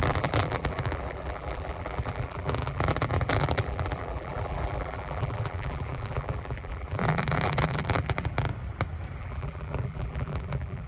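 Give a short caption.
Aerial fireworks display: shells bursting with a low rumble and dense crackling.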